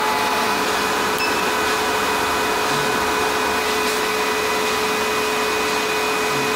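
Steady electrical hum with a fixed tone from a running diode laser hair-removal machine and its cooling system. Faint short beeps come at the start and again about a second in.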